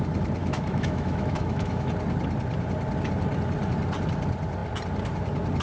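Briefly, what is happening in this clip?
Narrow-gauge diesel train under way: the diesel engine runs with a steady drone, overlaid by frequent irregular clicks and rattles from the wheels on the track and the rolling stock.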